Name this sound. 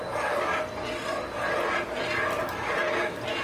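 spatula stirring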